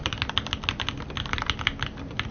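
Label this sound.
computer keyboard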